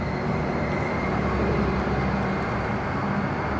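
Steady low engine rumble with a faint high whine, growing a little louder about one and a half seconds in and then easing.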